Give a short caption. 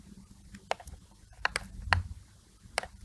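Computer mouse clicking.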